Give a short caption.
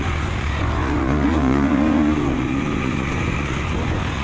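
Husqvarna FC250 four-stroke single-cylinder dirt bike engine revving hard on and off the throttle, its pitch climbing and dropping back again and again through the gears.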